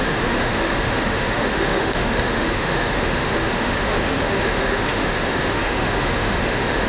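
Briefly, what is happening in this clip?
Steady background hum and hiss of a computer screen recording's microphone.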